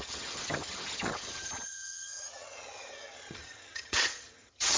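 Bosch plunge router cutting a slot in an MDF waste board, a loud crackling cut. About two seconds in it is switched off and its motor winds down with a slowly falling whine. Near the end a loud steady hiss starts.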